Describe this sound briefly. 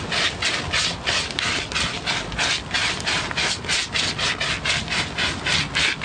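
Intelagard Viper backpack fire extinguisher spraying extinguishing solution onto burning tyres.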